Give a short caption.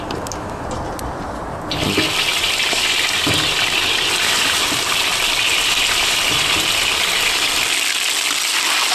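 Chunks of bison meat sizzling in a hot cauldron and being stirred with a metal ladle.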